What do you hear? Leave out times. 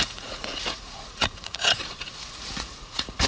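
A shovel blade chopping into grassy soil: about five sharp, separate strikes.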